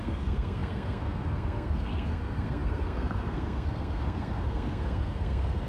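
Outdoor ambience: a steady low rumble with a few faint bird chirps, about two seconds in and again near the end.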